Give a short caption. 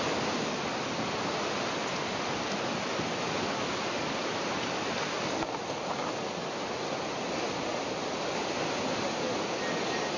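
Fast muddy floodwater from an overflowing river rushing, a steady loud rush of water with no break.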